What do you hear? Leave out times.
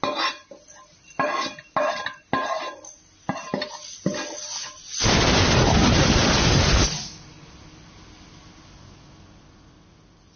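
Cooked onion and tomato being scraped from a non-stick pan into a stainless steel mixer-grinder jar: a run of short scrapes and metal clinks against the pan and jar.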